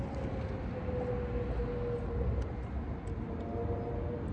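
Steady road-traffic rumble with a faint hum that slowly falls in pitch as a vehicle passes.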